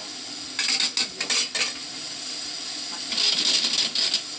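Bacon, onion and mushrooms stirred in a nonstick frying pan: the utensil clicks and scrapes against the pan in two bouts, about a second in and again after about three seconds, over a steady hiss of the food sizzling.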